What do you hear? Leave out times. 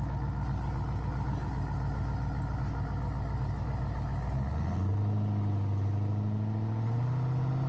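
Chevrolet Corvette's LS V8 idling with a steady low rumble at the drag strip start line.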